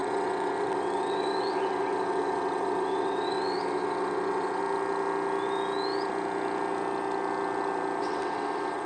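KOWWER P1 portable gas generator, fed from a gas canister, running with a steady hum; near the end it is switched off and its note falls in pitch and fades as the engine winds down.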